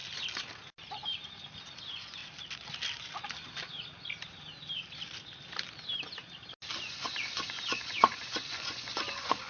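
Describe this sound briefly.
Chickens clucking in the background throughout.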